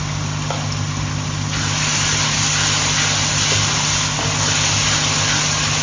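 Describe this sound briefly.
Spiced onion-tomato masala frying in oil in a steel kadhai, sizzling as it is stirred with a wooden spoon.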